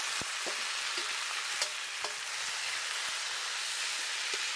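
Chopped mustard greens sizzling in hot mustard oil in a metal kadai, with a few sharp clicks of a metal spatula stirring them against the pan.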